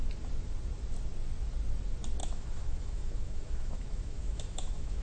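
A few sharp, scattered clicks, with a close pair about two seconds in and another about four and a half seconds in, over a steady low hum.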